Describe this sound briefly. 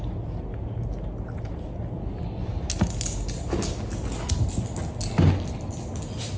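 Dogs moving about on a leather sofa and floor: scattered soft knocks and rustles over a low background hum.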